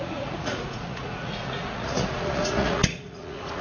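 Claw machine's claw at work among prize boxes, clicking and knocking over steady arcade noise, with one sharp knock about three seconds in.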